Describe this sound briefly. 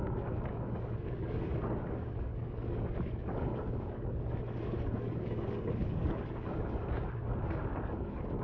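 Large farm tractor's diesel engine running steadily while towing an air drill and cart.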